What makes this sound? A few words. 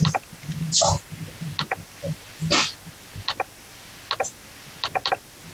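computer mouse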